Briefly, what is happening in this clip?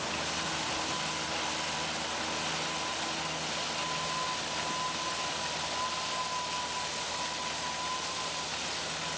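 Oliver Super 77 tractor's six-cylinder engine running steadily under load, driving an Allis-Chalmers All-Crop 60 pull-type combine that is threshing wheat. The combine's machinery adds a dense mechanical din with a steady whine.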